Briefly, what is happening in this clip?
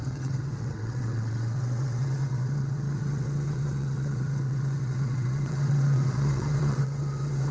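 A vehicle's engine running steadily, heard from inside the cab as a loud low drone.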